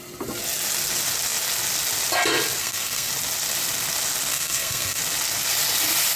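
Onions, tomato and green chillies sizzling steadily in mustard oil in a frying pan, with one sharp clank about two and a half seconds in. The sizzling grows a little louder near the end as the pan is stirred with a spatula.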